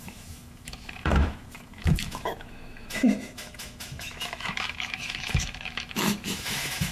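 Handling noises at a desk microphone: a sharp knock a little over a second in and a softer one at about two seconds, a brief vocal hum near three seconds, then soft sipping and swallowing from a drink can, with another knock past six seconds.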